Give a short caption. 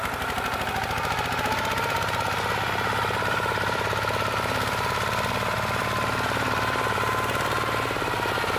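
Kubota two-wheel walking tractor's single-cylinder diesel engine running steadily under load as it pulls a leveling sled and board through tilled soil.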